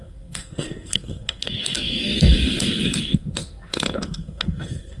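Handling noise as a camera is repositioned by hand: scattered clicks and knocks, with a stretch of rustling in the middle.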